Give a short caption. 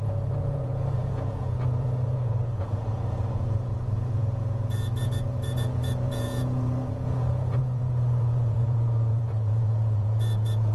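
Caterham Seven's four-cylinder engine heard from inside the open cockpit under race load, its note rising and dropping with gear changes and braking. A few short bursts of rapid rattling clicks break in now and then.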